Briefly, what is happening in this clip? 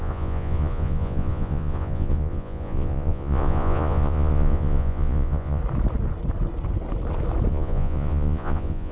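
Mountain bike riding fast over rocky dirt singletrack: a steady stream of knocks and rattles from the bike over a low rumble of tyres on the trail.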